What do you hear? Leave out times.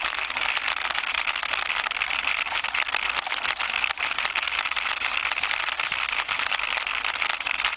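Mountain bike rolling over a dirt forest trail, picked up by a camera mounted on the handlebars: a steady rattling rush of tyres and frame vibration, with many small knocks from bumps.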